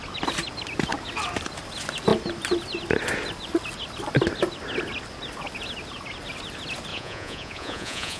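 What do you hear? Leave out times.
Chickens clucking.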